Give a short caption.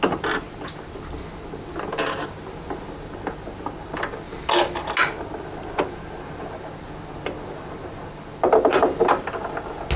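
Separate clicks and knocks from handling a Pioneer PL-990 turntable, as the record is set on the platter, controls are pressed and the automatic tonearm mechanism moves.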